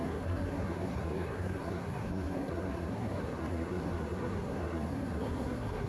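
Light airplane's engine and propeller running steadily, heard from inside the cockpit with rushing airflow, a low, even hum with no change in pitch.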